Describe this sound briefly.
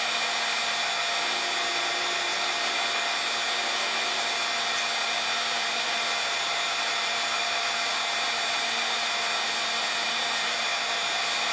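A 1500-watt heat gun running steadily, a constant rush of hot air with a steady whine from its fan and element.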